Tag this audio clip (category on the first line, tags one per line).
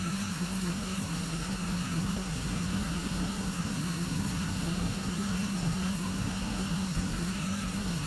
Soundscapes > Nature
soundscape
nature
raspberry-pi
alice-holt-forest
natural-soundscape
field-recording
phenological-recording
meadow